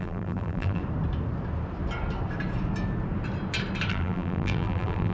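Light metallic clicks and clinks, some with a brief ring, coming irregularly about ten times as a bicycle spoke is worked into the rear wheel's rim and ticks against the other spokes. A steady low hum runs underneath.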